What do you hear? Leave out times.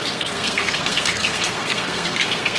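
Thin-sliced onions coated in cornstarch sizzling in hot frying oil, a steady hiss full of small pops.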